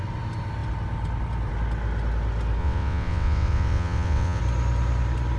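Tri-axle dump truck's diesel engine heard from inside the cab, a heavy low rumble with a thin steady whine above it, swelling louder for a few seconds mid-way.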